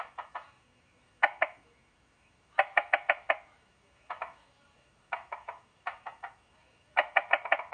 紅瓦厝山居民宿, Puli Township - Small ecological pool
Frogs chirping, Small ecological pool
Zoom H2n MS+ XY